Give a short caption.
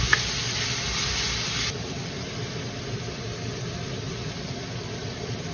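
Diced chicken sizzling in a wok while a wooden spatula stirs it, with a few sharp knocks of the spatula against the pan. A steady low hum runs underneath.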